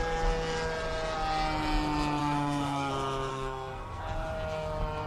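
Radio-controlled model propeller airplane's engine running, its steady note slowly falling in pitch.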